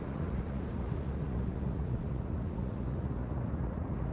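Steady wash of ocean surf breaking on a sandy beach, an even, unbroken noise.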